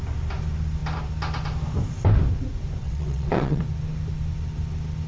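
A few light clicks, then a heavy thump a little over two seconds in and a sharper knock about a second later, over a steady low hum.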